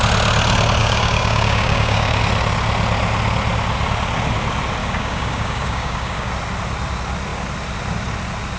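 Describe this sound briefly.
Cessna 172R Skyhawk landing: its four-cylinder piston engine at low power, with propeller and rolling noise growing louder as the plane passes and fading as it rolls out.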